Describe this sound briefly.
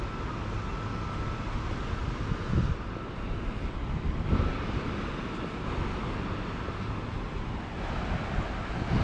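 Steady low rumble of wind on the microphone, with a few soft bumps.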